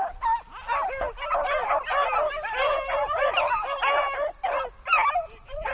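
Pack of beagles baying in full cry, several dogs' voices overlapping without a break as they run a rabbit.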